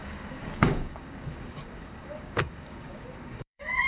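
Two sharp knocks about two seconds apart, from kitchen work at a wooden chopping board. Near the end, after a brief break in the sound, a cat meows in one drawn-out call.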